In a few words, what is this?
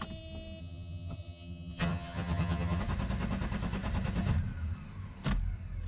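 engine cranking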